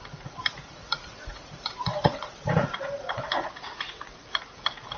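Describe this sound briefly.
Scattered light clicks and knocks: handling noise of a handheld action camera on a plastic-bottle handle mount as it is carried about.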